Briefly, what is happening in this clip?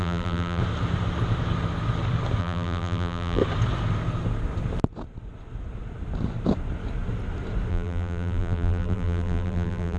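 Jeep Grand Cherokee ZJ driving slowly on a gravel mountain trail: a steady low engine and tyre rumble with wind on the microphone.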